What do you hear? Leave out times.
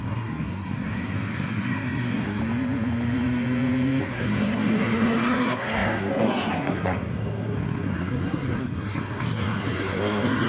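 Several classic motocross bikes racing past, their engines revving up and down through the gears, the pitch rising and falling again and again.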